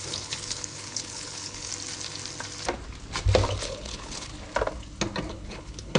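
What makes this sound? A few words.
frying food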